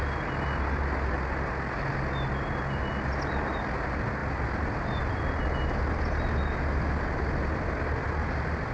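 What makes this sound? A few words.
songbird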